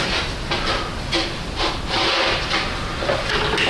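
Light handling noises at a workbench: a few small clicks and taps, with a brief rustle about two and a half seconds in.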